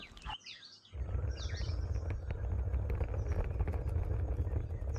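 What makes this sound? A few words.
bird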